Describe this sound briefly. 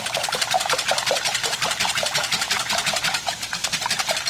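A whisk beating eggs and cream in a bowl.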